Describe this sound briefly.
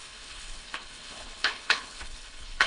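Ground beef sizzling on a Blackstone griddle's steel cooktop while a metal spatula chops and scrapes through it, with many sharp, irregular clacks of the blade striking the plate.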